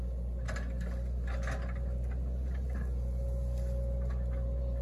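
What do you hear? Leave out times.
Hitachi ZX110 excavator's diesel engine running steadily under load, with a steady whine over the low drone.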